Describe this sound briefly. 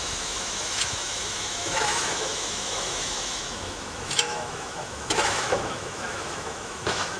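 A steam locomotive standing while its tender takes water from a water column.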